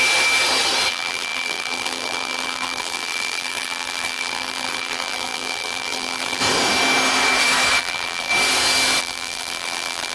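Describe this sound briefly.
Handheld electric blower running steadily: a rush of air with a high, even motor whine over a lower hum.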